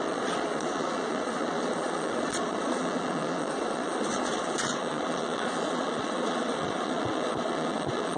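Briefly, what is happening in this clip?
Steady background hum and hiss.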